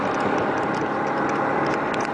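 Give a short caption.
Vespa scooter engine running steadily while riding in traffic. Its pitch drifts slightly over a constant road and wind noise.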